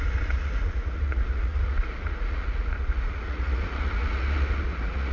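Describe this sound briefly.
Wind buffeting an action camera's microphone while skiing down a groomed piste, a steady low rumble that swells and fades with speed, over the hiss of skis running on the snow.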